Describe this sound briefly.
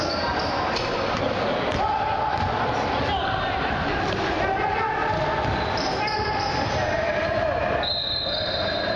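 Basketball being dribbled and played on a hardwood gym floor during a game, with players' voices calling out, all echoing in a large gym.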